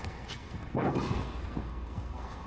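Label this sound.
tennis ball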